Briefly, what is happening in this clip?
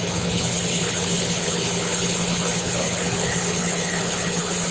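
Steady hiss with a low, steady hum underneath, like a machine or fan running in the background.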